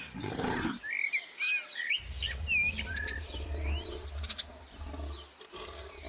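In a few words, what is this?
brown bear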